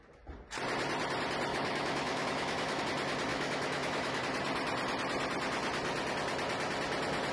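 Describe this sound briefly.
M240 7.62 mm belt-fed machine gun firing inside a small room.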